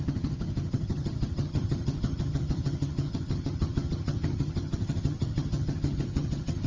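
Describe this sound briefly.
Motorcycle engine idling steadily, its exhaust pulsing evenly and at a constant speed.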